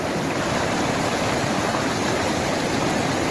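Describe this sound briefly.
Fast-flowing river rushing steadily over rapids.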